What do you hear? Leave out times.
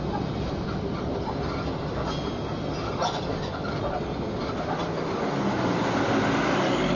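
Steady engine and road rumble of a moving coach bus.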